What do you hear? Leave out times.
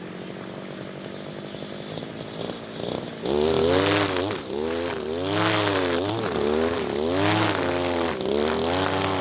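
Husqvarna 542RBS 42 cc two-stroke backpack brush cutter with square nylon trimmer line cutting tall grass.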